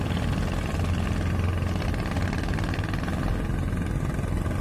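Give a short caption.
Fishing-boat engines running steadily, a low pulsing drone, over the wash of breaking surf.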